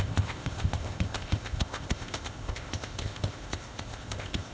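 A football being tapped quickly between a player's feet, with light footsteps on the grass pitch: short, irregular taps, several a second.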